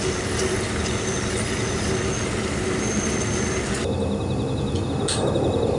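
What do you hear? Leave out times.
Steady hiss of water steaming beneath a bamboo steamer of pumpkin.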